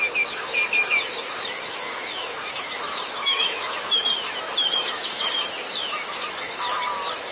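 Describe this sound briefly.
Dawn chorus of several songbirds singing, with overlapping chirps, whistles and trills throughout.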